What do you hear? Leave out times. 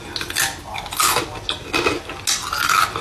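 Crunching and chewing of Dynamita Doritos, rolled spicy tortilla chips, bitten off and chewed.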